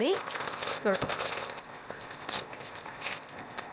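Clear plastic jewellery packet crinkling as it is handled in the fingers: many small, irregular crackles.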